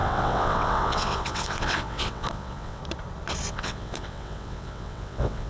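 Dashcam being handled inside a vehicle: a rustling hiss, then a few sharp clicks and knocks over a low steady rumble.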